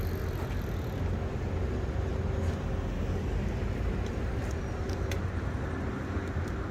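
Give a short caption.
City street traffic: cars running past in a steady low rumble.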